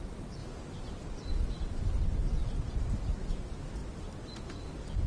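Outdoor ambience: a low rumble on the microphone, strongest from about one and a half to three seconds in, with a few faint bird chirps above it.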